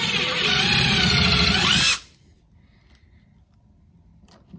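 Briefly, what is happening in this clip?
Power drill running in four separate bursts, drilling holes and driving screws through a carpeted boat deck to mount a fender lock. Its whine rises and falls with the trigger in the shorter runs.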